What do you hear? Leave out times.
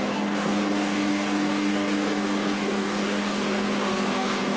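Small electric injection pump running steadily with a constant hum, pumping grey slurry through its hose.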